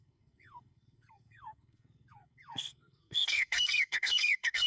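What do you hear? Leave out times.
Female grey francolin calling.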